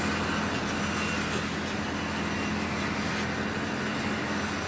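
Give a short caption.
Electric polishing wheel running with a steady motor hum while a knife blade is pressed against it and rubbed along its face.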